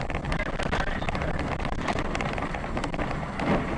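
Car road and engine noise picked up by a dashcam microphone inside the cabin: a loud, steady rumble and hiss with frequent crackles.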